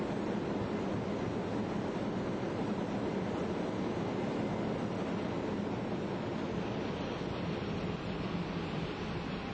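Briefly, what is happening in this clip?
Airbus A320 landing rollout heard from the cockpit.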